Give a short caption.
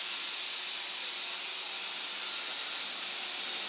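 PE plastic pipe extrusion line running: a steady hum and hiss of its electric motors and water pumps, with a steady high whine over it.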